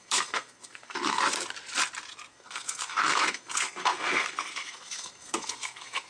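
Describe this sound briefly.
Stiff clear plastic blister packaging being handled and pulled apart: irregular crinkles, crackles and small clicks.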